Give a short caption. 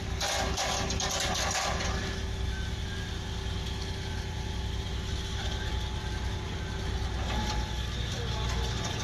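An engine running steadily with a low drone.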